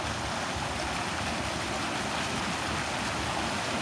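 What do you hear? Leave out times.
Stream water rushing and splashing over rocks in a small rapid.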